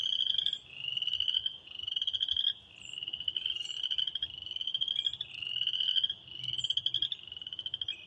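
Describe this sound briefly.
Spring peepers calling in chorus: short, high, upslurred peeps.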